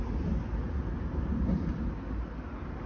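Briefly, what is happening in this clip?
Hong Kong double-decker tram running along its tracks, heard from on board: a steady low rumble of the wheels on the rails and the car body.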